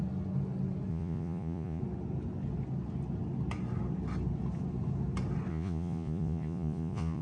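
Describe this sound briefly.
Steady low hum and rumble of a commercial kitchen with the gas burners lit and curries simmering, with scattered clinks and scrapes of metal ladles against metal pans.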